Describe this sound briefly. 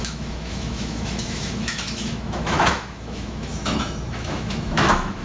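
Refrigerator door opened and closed.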